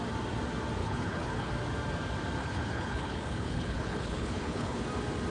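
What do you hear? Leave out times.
Steady mechanical hum and hiss, even in level throughout, with a few faint steady tones running through it.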